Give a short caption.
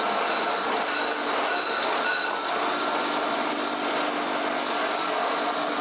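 Stainless-steel poultry bone paste grinder running steadily under load: a continuous motor-and-mill whine with a steady high tone while it grinds bone into paste.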